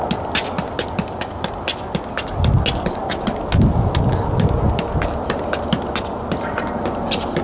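A soccer ball being juggled on foot and knee: a quick, regular series of light taps, one per touch. A low rumble rises and falls around the middle.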